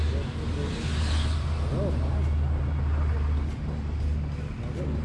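Yamaha FZ 15 motorcycle riding steadily in traffic: a steady low engine drone under rushing wind noise on the helmet microphone.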